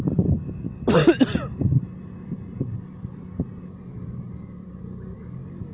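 A small sports car's engine idling steadily, with short bursts of people's voices and one brief loud vocal outburst about a second in.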